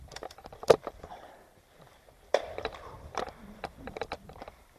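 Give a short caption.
Footsteps on a concrete floor: irregular sharp clicks and scuffs.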